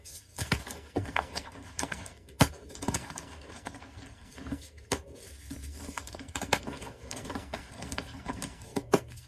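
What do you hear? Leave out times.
Dyed gym chalk blocks being crushed and crumbled between the fingers: a dense run of irregular dry crunches and crackles, with powder and small chunks rustling on the pile.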